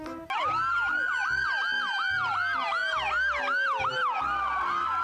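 Several police sirens sounding together, starting suddenly about half a second in: fast repeating up-and-down yelps, about three a second, over a slower falling wail, settling into longer held tones near the end.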